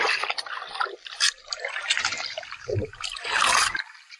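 Shallow tide-pool water among rocks sloshing and trickling, with a few sharp clicks.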